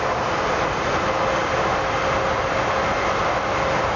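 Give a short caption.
Docklands Light Railway train running through a tunnel: steady wheel-on-rail rumble with an electric traction motor whine that glides up in pitch as it gathers speed.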